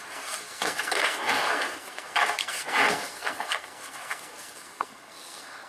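Black plastic plant pot crinkling and penstemon foliage rustling as the plant is worked loose from its pot by hand, in irregular bursts for about three seconds.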